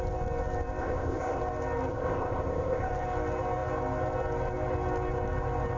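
Lead locomotive's air horn, an NS GE ES44AC, sounding one long held chord for the grade crossing, then cutting off.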